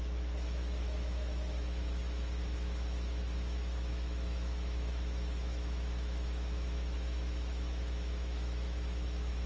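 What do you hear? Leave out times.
Steady electrical mains hum with hiss on the nest-box camera's sound line.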